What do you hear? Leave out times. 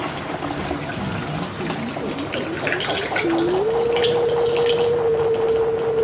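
Orange juice trickling through a plastic funnel into a plastic bottle as the bottle fills.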